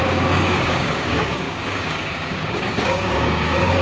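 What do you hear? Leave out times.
JCB backhoe loader's diesel engine running under load, its note dipping and swelling several times as the machine works.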